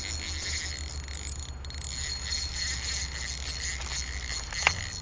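Spinning reel being cranked to bring in a hooked fish, with a faint light whirring from the reel over a steady low rumble, and one sharp click near the end.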